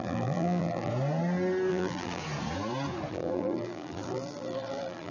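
Wildcat Picklefork stand-up jet ski's Cuyuna two-stroke engine revving up and falling back again and again, about once a second, as the craft is thrown through tight turns. Water spray hisses against the hull.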